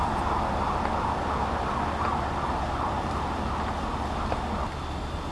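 Steady hum of road traffic passing by, easing slightly about four and a half seconds in.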